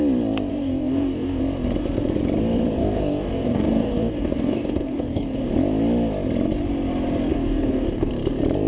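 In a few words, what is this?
motorcycle engine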